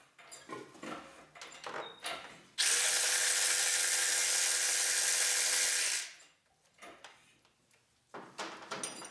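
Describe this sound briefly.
Workshop tool work: scattered clicks and clanks of tools and parts.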